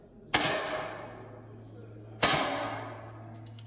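Two air rifle shots on the indoor range, about two seconds apart, each a sharp crack followed by a ringing echo that fades over about a second.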